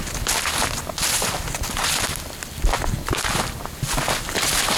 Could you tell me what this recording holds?
Walking in forest
Recorded in Northern Jutland in a small forest near Jenle Museum. I used a Sm-7b, Zoom h5 and Skylifter.
Use it for whatever you like :)
forest, footsteps